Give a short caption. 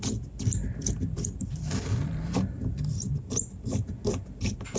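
Hand pin vise drilling out a hole in a small 3D-printed plastic steering knuckle, opening it for a 1 mm connecting rod: a run of faint, irregular small clicks and scrapes as the bit is twisted.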